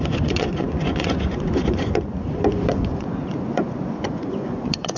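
Steel screwdriver tip prodding and scraping at a rusty fixing in a car's rear wheel arch repair panel: a string of irregular sharp clicks and short scrapes of metal on rusty metal.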